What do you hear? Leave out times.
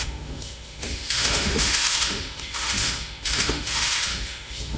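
Live room sound of a runway show.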